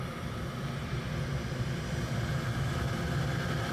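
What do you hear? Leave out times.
Forced-air liquid-fuel burner firing into a tilting hearth furnace.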